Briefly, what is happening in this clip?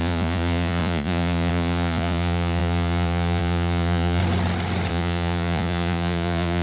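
P-51D Mustang's Packard Merlin V-12 engine running on the ground with the propeller turning, just after startup.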